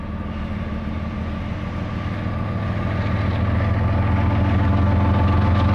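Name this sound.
diesel locomotive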